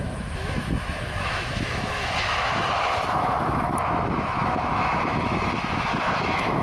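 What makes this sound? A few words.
jet engine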